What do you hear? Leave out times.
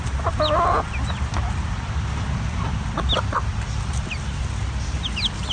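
A small flock of hens clucking.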